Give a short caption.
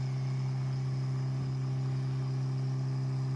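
Portable fire pump engine running flat out at high revs, pumping water to the hose lines in a fire attack run.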